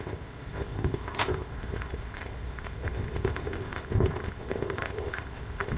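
Water lapping against a bass boat's hull, with scattered small ticks and knocks and one sharp click about one and a half seconds in.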